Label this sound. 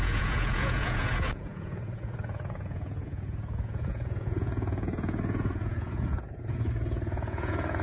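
helicopter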